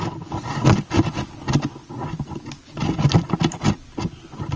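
Irregular knocks, taps and rubbing: handling noise of a phone being moved around inside a dishwasher's plastic detergent tank.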